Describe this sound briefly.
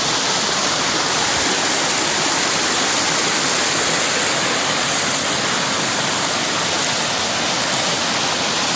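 Mountain stream rushing over boulders in white-water rapids, a steady noise of falling water.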